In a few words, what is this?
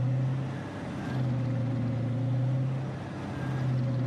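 wood chipper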